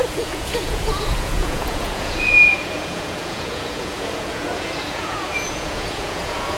Masts of flags singing iwith a small brise on a hot sunday @ Pavilhão Multi-usos, Oriente, Lisboa. Recorded with a zoom H5 internal mics (XY stereo 90°).
24 May 2020, ~19:00